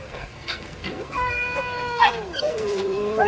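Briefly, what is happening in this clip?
Domestic cat growling and yowling.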